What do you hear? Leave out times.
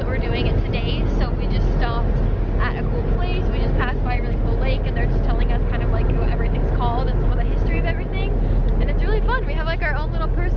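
Steady low rumble of a van driving, heard from inside its cabin.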